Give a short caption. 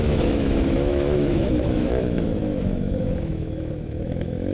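Dirt bike engine revving up and down as it rides a trail.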